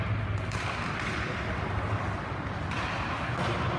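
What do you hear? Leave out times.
Ice hockey play echoing in an arena: a few sharp knocks of sticks, puck and boards over a steady rink hum.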